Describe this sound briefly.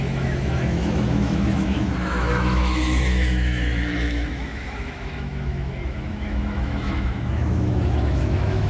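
V8 race car engines running on pit road, a steady low rumble.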